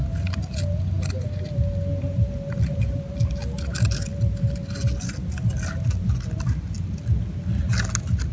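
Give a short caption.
A thin hook-rod scraping and clicking against coral rock as it is worked down into an octopus hole, in scattered bursts of scratchy clicks, with a faint steady hum underneath.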